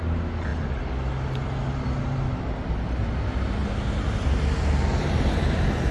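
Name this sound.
tram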